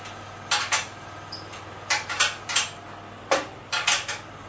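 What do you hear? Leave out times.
Steel bolts, nuts and washers clinking against the metal frame of an industrial sewing machine stand as they are fitted by hand.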